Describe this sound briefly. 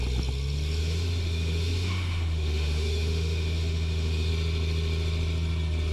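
Caterpillar tractor's diesel engine running under load while pulling a cultivator through soil, heard from inside the cab.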